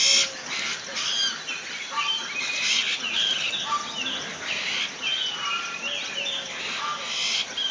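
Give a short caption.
White-throated laughingthrushes calling, with a juvenile begging: many short chirps and whistled notes overlapping in a busy chatter, broken by a few short hissy bursts.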